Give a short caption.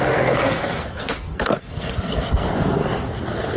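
Skateboard wheels rolling over concrete, broken by several sharp clacks as the board pops and slaps down.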